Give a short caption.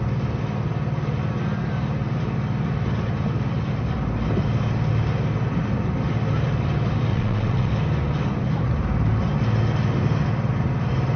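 A vehicle engine running steadily with a low, even hum.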